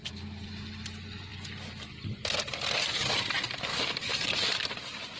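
A low steady hum, then about halfway through a louder, crackly crinkling and rustling starts suddenly close to the microphone, as a paper sandwich wrapper is handled.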